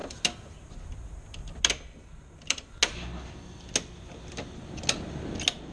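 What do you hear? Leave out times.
Residential circuit breakers being snapped back on one after another in a house electrical panel.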